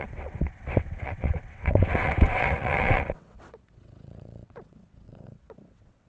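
Cat purring close by: a fast run of low pulses that stops abruptly about three seconds in and starts again near the end.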